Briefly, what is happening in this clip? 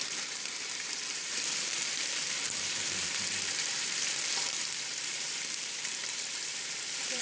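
Chicken satay skewers sizzling on a Teflon-coated round grill pan over a gas flame: a steady, high frying hiss.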